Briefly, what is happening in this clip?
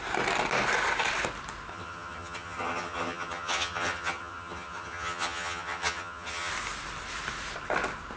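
Folding knife slicing through plastic packing tape on a cardboard box, with tape tearing and cardboard flaps being pulled open in scattered scrapes and sharp crackles.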